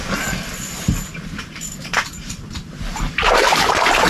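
Water splashing in an ice-fishing hole as a hooked fish thrashes while being landed. A few faint ticks come first, then loud, choppy splashing starts about three and a half seconds in.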